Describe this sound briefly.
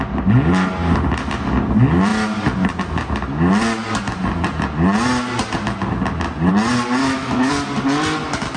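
BMW G82 M4's twin-turbo straight-six revved in short, repeated throttle blips through a Fi Exhaust valvetronic catback with catless downpipes and its exhaust valves open.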